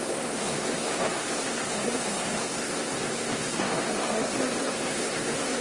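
Raw tomahawk and Wagyu steaks sizzling steadily on a hot flat-top griddle as they sear.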